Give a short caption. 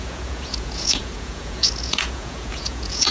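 ASMR mouth sounds made close to the microphone: about a dozen sharp, irregular mouth clicks and lip smacks, with a few soft hisses between them.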